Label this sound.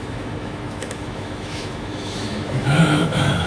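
room tone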